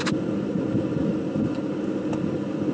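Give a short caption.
A steady background hum runs throughout.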